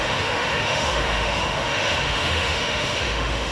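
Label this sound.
jet engine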